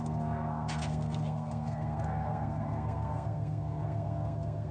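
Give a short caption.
A boat engine drones steadily at a constant speed, a held hum with several even tones.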